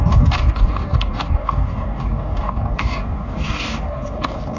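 Scattered light clicks and taps of a screwdriver and loosened screws being worked by hand on a camera mount, over a low handling rumble near the start.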